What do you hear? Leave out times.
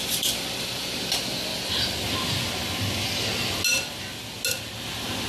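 Metal kitchen tongs clinking against a glass mixing bowl while picking up raw potato chunks.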